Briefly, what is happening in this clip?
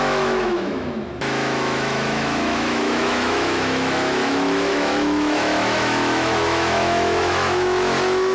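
Fuel-injected GM 502 big-block Chevy V8 running hard under load on an engine dynamometer at about 4,300 rpm.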